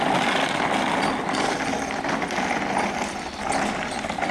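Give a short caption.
Continuous crunching and rattling of hard plastic wheels rolling over the gravel of a dirt lane as a child pushes a small ride-on toy along with his feet.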